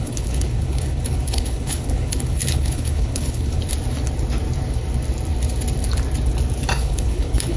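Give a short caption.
Kitchen work sounds: scattered light clicks and a few brief ringing clinks of dishes and utensils over a steady low hum.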